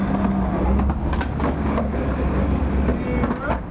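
Skateboard wheels rolling over concrete with a steady low rumble, broken by a few sharp clacks of the board.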